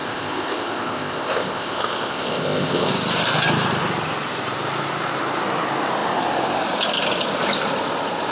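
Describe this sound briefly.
Road traffic passing on a street: cars and motorcycles driving by.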